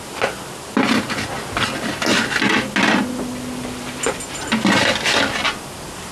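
Spatula scraping and knocking on a metal baking sheet and ceramic plates as baked English muffins are lifted off the pan and served, a series of short scrapes and clinks.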